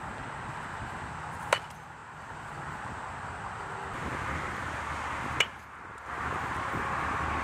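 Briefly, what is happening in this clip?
A baseball bat hitting pitched balls.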